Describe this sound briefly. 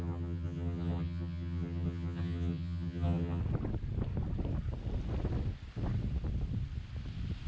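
Traffic at a city intersection, with wind rumbling on the microphone.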